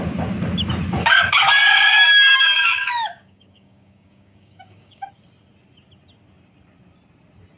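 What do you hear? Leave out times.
A loud, steady rumbling noise with a low hum.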